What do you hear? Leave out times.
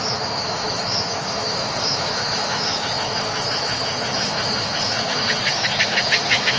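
Chorus of crickets trilling.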